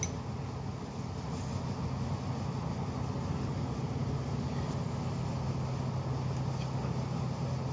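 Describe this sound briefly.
Bus engine running with a steady low hum, heard from inside the passenger cabin. The bus draws to a stop and idles, and there are a few short clicks.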